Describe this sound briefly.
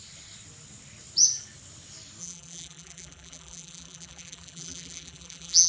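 A bird chirping over and over.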